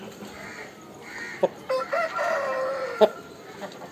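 An Aseel rooster crowing once, a single call of about a second and a half, midway through. Two sharp clicks come just before it starts and as it ends.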